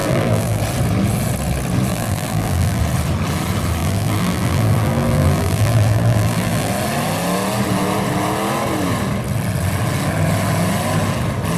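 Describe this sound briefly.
Several demolition derby cars' engines running hard at once, revving up and down as they drive and ram each other in the dirt, with a couple of brief lulls.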